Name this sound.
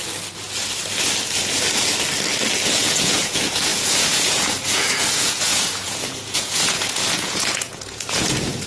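plastic bag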